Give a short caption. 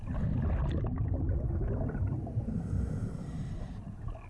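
Scuba diver breathing through a regulator underwater.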